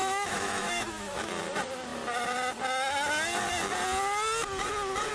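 Formula One car engine heard from the onboard camera, accelerating with a high-pitched note that climbs and then drops sharply at each of several upshifts.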